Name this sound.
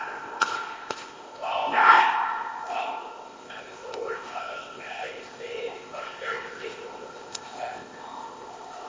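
hall ambience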